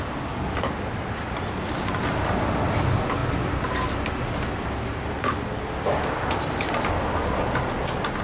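Scattered light clicks and metallic clinks of kitchen work over a steady low hum.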